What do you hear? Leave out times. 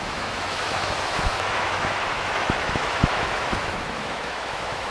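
Sea waves breaking and washing over rocks along a stony shore: a steady rush of surf that swells and eases.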